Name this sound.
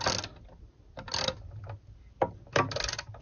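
socket driver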